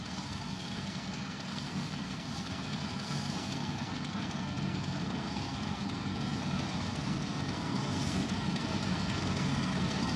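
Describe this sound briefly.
Pakistan Railways diesel-electric locomotive running as it hauls a passenger train slowly toward the listener, its engine hum growing steadily louder as it draws alongside.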